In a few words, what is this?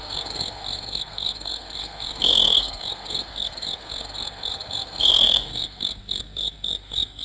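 cricket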